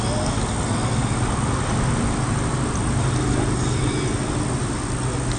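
Small boat motor running steadily at low speed: an even, low drone with no change in pitch.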